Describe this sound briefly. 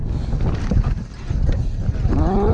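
A downhill mountain bike rattles and clatters over a rough dirt trail, with steady tyre and trail rumble and frequent knocks from the chain and frame.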